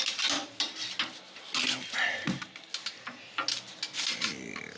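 Metal tools and fittings clicking and clinking in short, irregular bursts as hands work around a refrigerator compressor and its copper refrigerant lines.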